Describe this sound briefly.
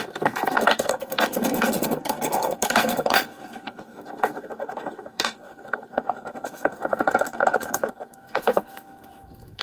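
Hands handling a Yamaha VMax 1200 brake caliper and small metal parts on a workbench: an irregular run of sharp clicks and knocks with scraping in between.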